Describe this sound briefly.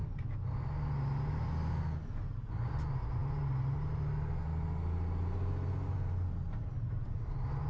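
Loaded dump truck's diesel engine running under load as it drives off, with several brief dips in the sound.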